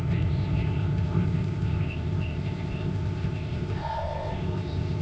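Tractor engine running steadily with a deep, even hum, heard from inside the cab. A brief higher tone sounds about four seconds in.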